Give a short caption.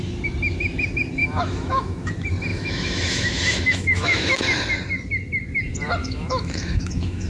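Canada geese honking in short, scattered calls, with smaller birds singing runs of quick repeated notes now and then.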